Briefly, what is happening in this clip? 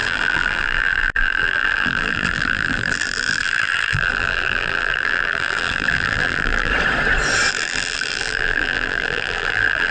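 Scuba diver breathing through a regulator underwater.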